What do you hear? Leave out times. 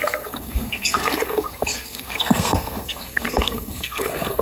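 Water splashing and sloshing around a rubber inner-tube fishing float as it moves through shallow water, with irregular small splashes and a few sharp knocks.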